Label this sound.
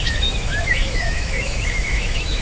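songbird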